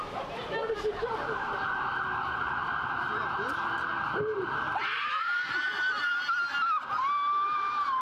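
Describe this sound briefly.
Radio interference on the microphone.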